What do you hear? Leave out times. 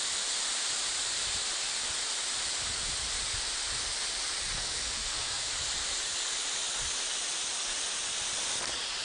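Waterfall's steady rush of falling water, an even hiss.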